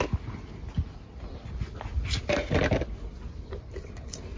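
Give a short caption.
Toy cars being handled.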